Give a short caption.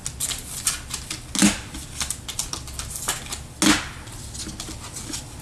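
Trading cards and their clear plastic packaging being handled while a pack is opened.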